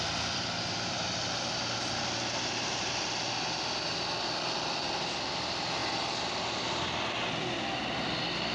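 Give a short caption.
Diesel tractor engines running while hauling a heavily loaded trolley.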